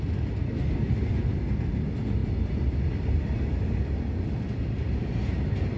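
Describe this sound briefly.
Covered goods wagons of a freight train rolling steadily past at close range: a continuous loud rumble of steel wheels on the rails.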